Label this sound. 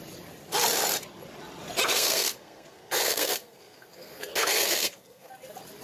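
impact driver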